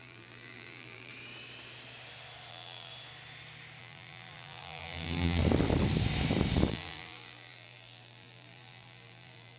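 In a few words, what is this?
RC helicopter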